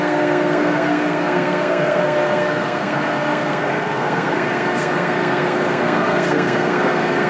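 Hydraulic pump and motor of a Cincinnati 230-ton hydraulic press brake running, a steady hum with several even whining tones whose pitch shifts slightly about four and a half seconds in.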